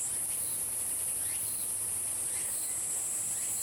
Woody House, 南投縣埔里鎮桃米里 - Birds singing
Insect sounds, Birds singing
Zoom H2n MS+XY